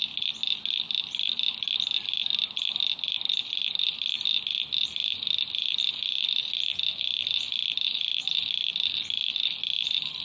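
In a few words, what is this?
frog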